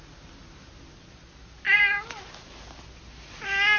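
Domestic cat meowing twice, in answer to being coaxed: one short meow about two seconds in and another near the end, each with a slight downward bend in pitch.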